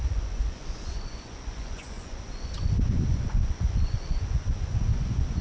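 Wind gusting on the microphone in an uneven low rumble, over a steady high insect drone and a short high chirp repeating about every second and a half.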